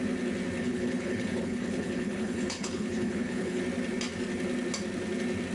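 West Bend stand mixer running steadily, its beaters turning banana bread batter in a stainless steel bowl, with three sharp clicks in the second half.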